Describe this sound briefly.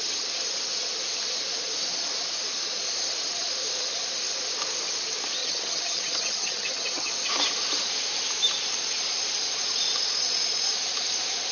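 Insects calling.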